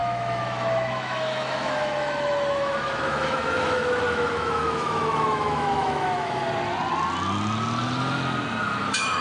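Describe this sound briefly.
Antique fire trucks passing with sirens going.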